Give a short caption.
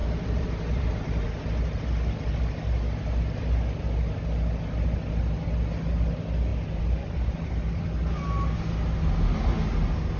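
Scania R410's 13-litre inline-six diesel idling steadily.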